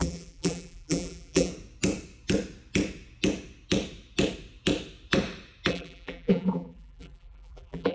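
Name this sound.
hammer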